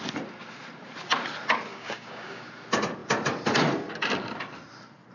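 Knocks and clatter of hard junk, mannequin parts among it, being shifted and pulled about in a packed dumpster: a few sharp knocks, then a quick cluster of them about two and a half seconds in.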